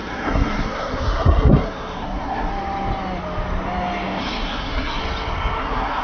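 Distant whine of a Pro Boat Impulse 32 RC boat's brushless motor running on 8S, its pitch rising and falling with the throttle. Two low thumps about a second in.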